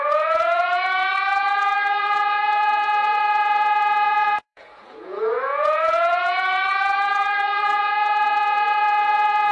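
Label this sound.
siren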